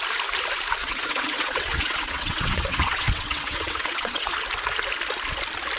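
Small moorland stream trickling and splashing over rocks, a steady rushing of water.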